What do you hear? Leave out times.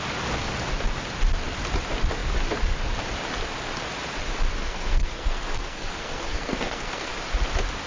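Steady rain of a spring thunderstorm.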